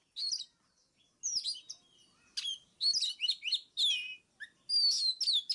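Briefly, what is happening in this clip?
Male Oriental magpie-robin singing: a long, varied run of quick high whistled notes and sweeping phrases, delivered in bursts with short pauses between them.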